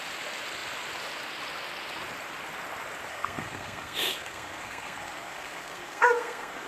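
Small creek running with a steady rush of water. A short crackle comes a little past halfway, and a single dog bark near the end stands out as the loudest sound.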